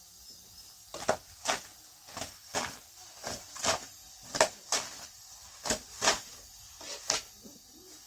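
Thin wooden rolling pin knocking and clacking against a round wooden board as thin flatbread dough is rolled out around it: a dozen or so sharp taps, roughly two a second, stopping near the end.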